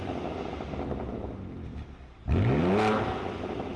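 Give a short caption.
BMW G80 M3's twin-turbo inline-six revving through a Fi Exhaust valvetronic catback.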